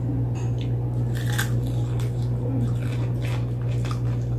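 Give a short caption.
Close-up eating sounds: crisp bites and crunching into breaded fried chicken, with chewing and wet mouth sounds in many short sharp clicks. A steady low hum runs underneath.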